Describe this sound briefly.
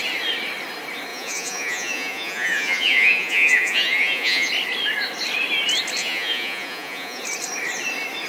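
A dense chorus of small birds chirping and twittering over a steady hiss of outdoor ambience.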